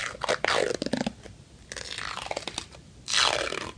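Tegaderm transparent adhesive film dressing being peeled off skin, giving a crackly, sticky ripping. It comes in bursts over the first second or so, goes quieter, then gives a louder rip near the end.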